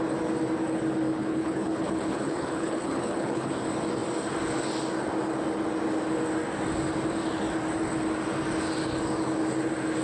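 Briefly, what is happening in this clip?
Steady jet turbine noise from aircraft idling on an airport apron: a constant high whistle over a lower steady hum and rushing noise.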